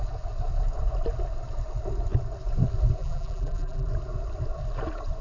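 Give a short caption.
Underwater sound picked up by a submerged camera: a steady low rush of water with a faint steady hum, broken by scattered irregular bubbling and gurgling.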